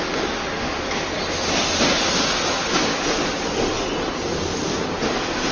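Passing train: a steady rumble of wheels on the rails, with a louder rushing hiss from about one to two and a half seconds in.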